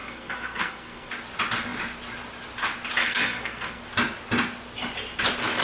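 Someone at the front door working its lock and handle from outside: an irregular run of clicks and metallic rattles that grows louder, with the sharpest clicks about halfway through and just before the end.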